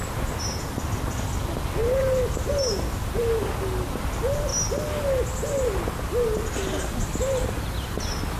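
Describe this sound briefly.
A pigeon cooing.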